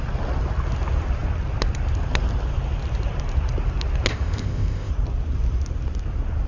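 Wood campfire crackling, with a few sharp pops over a steady low rumble of wind on the microphone.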